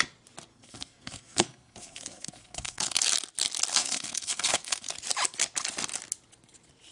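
A few clicks of trading cards being handled, then the foil wrapper of an Upper Deck hockey card pack torn open and crinkling for about three seconds midway, then quiet shuffling of the cards.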